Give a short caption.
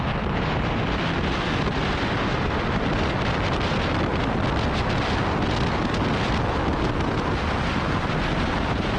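Steady wind noise on the microphone of a motorcycle riding at speed, with the engine and road noise blended into the rush.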